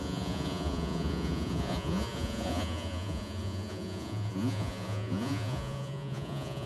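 Old trail motorcycle engine running at idle, with a few short throttle blips that raise the pitch briefly.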